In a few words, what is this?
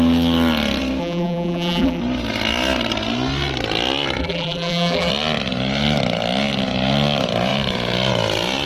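model airplane engine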